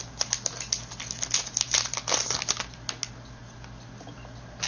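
Crinkling of a hockey-card pack's wrapper as the cards are slid out and handled: a quick run of crackles over the first three seconds, then quiet, with one small click near the end.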